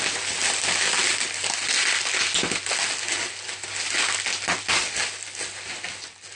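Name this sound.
bubble wrap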